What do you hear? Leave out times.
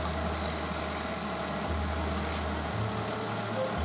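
Daihatsu Tanto's three-cylinder engine idling steadily, as it runs for an air-conditioning refrigerant charge.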